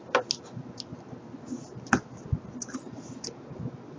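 Small plastic clicks and taps as a plastic action figure is handled and its limbs worked, coming irregularly, the loudest about two seconds in, followed shortly by a soft low knock.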